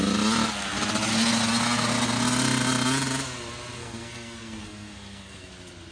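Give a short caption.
Small dirt bike engines revving up and falling back as the bikes ride past.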